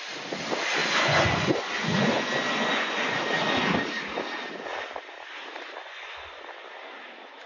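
Twin-engine jet airliner at takeoff thrust as it climbs out: a loud jet roar with a low rumble, loudest over the first four seconds, then fading as the plane moves away.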